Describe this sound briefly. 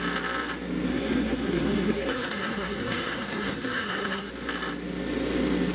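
Bench grinder with an induction motor running steadily.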